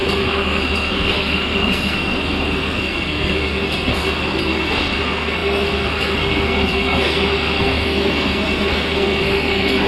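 Vande Bharat Express electric multiple unit rolling slowly along the platform as it arrives: steady rumble of the coaches' wheels on the rails with a constant whine and scattered clicks.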